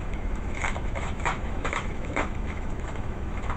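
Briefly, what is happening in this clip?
Plastic shrink wrap crackling and crinkling as it is torn and peeled off a Blu-ray/DVD case.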